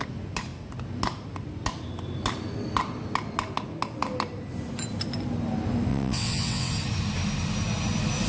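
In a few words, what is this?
hammer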